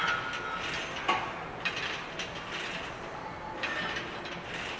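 Pec-deck chest fly machine being worked, its cable and pulleys running as the weight stack moves, with a few short clicks and knocks along the way.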